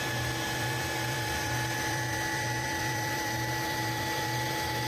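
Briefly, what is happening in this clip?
Allen-Bradley MPL-B330P 460 V AC servo motor on a post-repair test run, turning with nothing on its shaft: a steady whine of several held tones over an evenly pulsing low hum.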